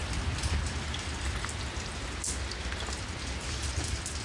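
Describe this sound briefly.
Outdoor weather noise: wind buffeting the microphone with a low rumble, under a steady rain-like hiss and scattered light ticks.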